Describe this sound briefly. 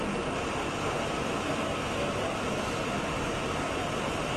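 Citizen Cincom M32-VIII LFV sliding-head CNC lathe running while it turns a brass part: a steady mechanical whirr with a faint high whine.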